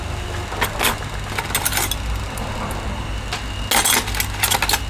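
Light clinks and rattles as a hot air rework gun and its cable are handled and moved, louder and busier in the second half, over a steady low hum.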